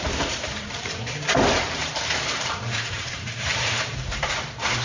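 Someone rummaging through a shipping box, with one sharp knock about one and a half seconds in.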